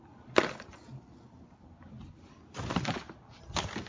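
Handling of a small plastic toy quadcopter and the phone: a sharp plastic click about half a second in, then two short bursts of rustling and rubbing about two and a half and three and a half seconds in as it is picked up and carried.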